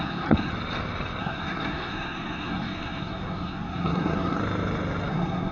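A single sharp click about half a second in, then a faint small engine running out of sight, a little louder between about four and five and a half seconds in.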